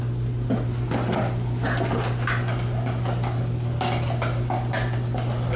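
Small cardboard boxes and packaging being handled on a table: a scatter of short knocks, taps and rustles over a steady low hum.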